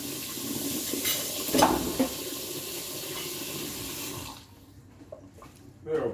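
Running water, a steady hiss that cuts off abruptly a little past halfway through.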